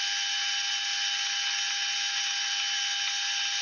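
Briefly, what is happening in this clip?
Manual metal lathe running under a turning cut on round stock: a loud, steady whine made of several fixed tones over a hiss.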